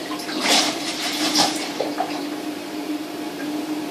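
Lemon juice squirted from a plastic squeeze bottle into a plastic measuring jug: two short liquid splashes in the first two seconds, over a steady low hum.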